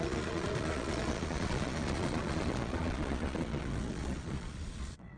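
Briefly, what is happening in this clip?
Passenger train cars rolling past close by: a loud, steady rumble of wheels on rail with constant clattering over joints.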